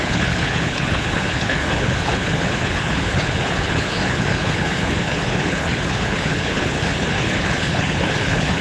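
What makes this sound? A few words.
noise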